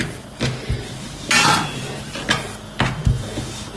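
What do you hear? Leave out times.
Hands patting and pressing chapati dough flat on a cutting board.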